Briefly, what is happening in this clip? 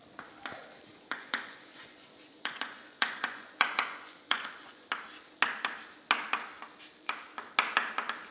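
Chalk tapping and scratching on a chalkboard as equations are written.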